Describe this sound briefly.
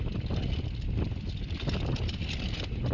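A downhill mountain bike running fast down a dry dirt trail: wind buffets the camera microphone with a heavy rumble, the tyres scrub over loose dirt and stones, and the bike rattles with many small knocks over the bumps.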